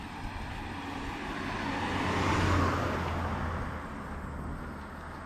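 A car driving past on the road, its engine and tyre noise swelling to a peak about halfway through and then fading away.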